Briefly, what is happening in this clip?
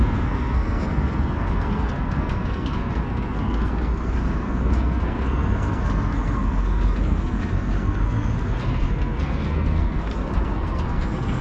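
Wind buffeting the microphone: a steady, uneven low rumble with a noisy hiss above it.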